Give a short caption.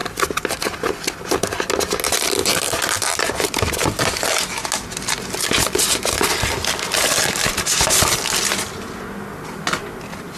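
Plastic shrink wrap crinkling and tearing as hands peel it off a cardboard earphone box, with scratching of fingers on the box.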